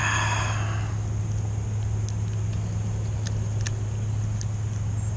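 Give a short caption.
Steady low motor hum.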